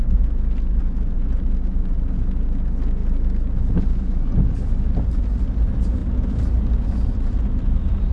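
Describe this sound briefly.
Inside a car driving in heavy rain: a steady low rumble of engine and tyres on the wet road.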